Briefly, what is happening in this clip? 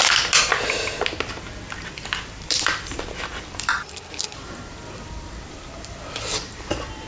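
Close-miked chewing and mouth sounds of a person eating sauced loaded fries, with a metal fork scraping and crinkling in an aluminium foil tray.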